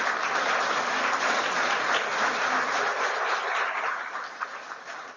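An audience applauding, a roomful of people clapping, dying away over the last second or so.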